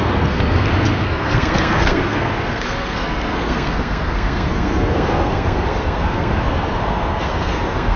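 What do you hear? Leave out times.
Street traffic going by: a steady low rumble and hiss of passing cars.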